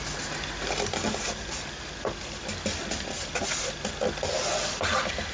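Fingers pressing and smoothing glued paper strips onto a kraft-board tag: faint rustling and soft taps, with one sharper tap a little over two seconds in.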